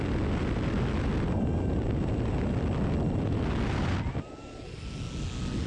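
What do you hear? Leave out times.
Loud wind and engine noise from a skydiving jump plane with its door open.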